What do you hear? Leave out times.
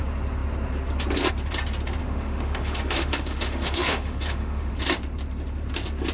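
Tow truck engine idling steadily as a low drone.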